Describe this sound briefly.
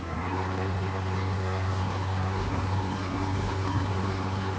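Tractor engine running steadily at a constant low drone.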